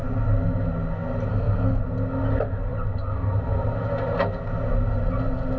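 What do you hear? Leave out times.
Renault Clio RS Trophy engine and road noise heard inside the cabin, running at speed with fairly steady revs.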